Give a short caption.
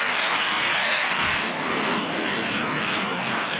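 F-4 Phantom jet fighters' J79 turbojets.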